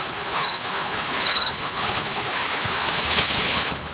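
Flies buzzing close by in wavering tones, with a few short high chirps and a couple of brief scrapes of a kangaroo's paws digging in dry, loose dirt, about two and three and a half seconds in.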